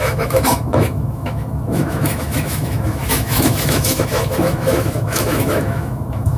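Kitchen knife slicing squid on a plastic cutting board: soft knocks and scrapes of the blade on the board, with one sharper knock about half a second in, over a steady low hum.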